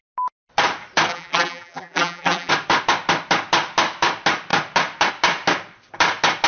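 Small hammer pounding eggshells in a plastic bag on a wooden board: rapid repeated blows, about four a second, with a brief pause about six seconds in before the blows resume slightly faster, crushing the shells into fine bits.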